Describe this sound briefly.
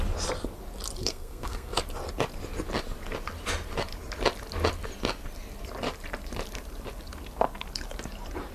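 Close-miked chewing and biting of a meal of fried tilapia, string bean adobo with liver and rice, with many short crisp crunches and crackles.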